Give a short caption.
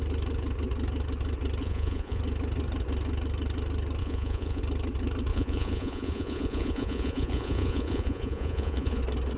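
Clipped-wing Piper Cub's Continental C-90 four-cylinder air-cooled engine running steadily at low power while the plane taxis.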